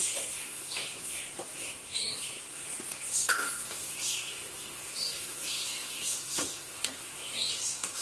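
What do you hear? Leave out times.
Okra sizzling in a frying pan, with irregular clinks and scrapes of a spoon as ground spices are added on top.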